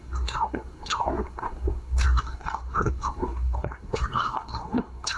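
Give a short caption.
A person biting and chewing hard ice close to clip-on microphones: a dense, continuous run of sharp crunches and cracks.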